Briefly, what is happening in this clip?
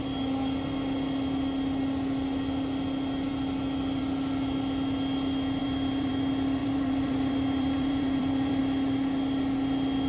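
Truck-mounted hydraulic crane's engine and hydraulic drive running steadily.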